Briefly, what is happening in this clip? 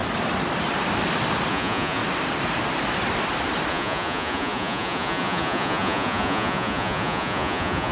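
Surf washing steadily on the beach, with many short, high bird calls in quick runs over it, from a flock of seabirds on the sand.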